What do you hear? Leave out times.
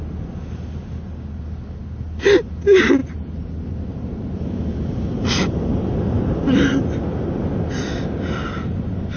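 A man sobbing and gasping for breath.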